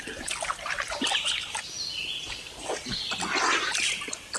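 A small dog, a Bichon Frise, wading and splashing through a shallow, stony creek: a run of short, irregular splashes over the light trickle of the stream.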